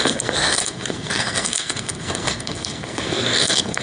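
Hand chisel cutting chips from a basswood block: a few short, sharp cuts, one about a second in, another near two seconds, and more near the end.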